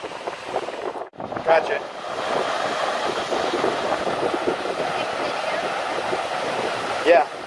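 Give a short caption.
Wind gusting over the microphone.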